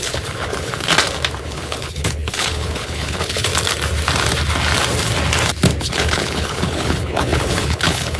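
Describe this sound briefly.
Blocks of gym chalk, fresh white and blue-dyed, crushed and crumbled between the hands into powder: a dense, continuous run of crunching and crackling with frequent sharp snaps as pieces break apart.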